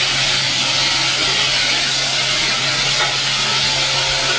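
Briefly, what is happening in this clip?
Chopped turnips sizzling steadily in hot oil with fried onions in a metal pot.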